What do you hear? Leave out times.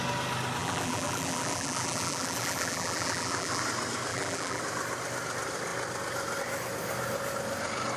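Two CN diesel locomotives pass close by under power at the head of a freight train.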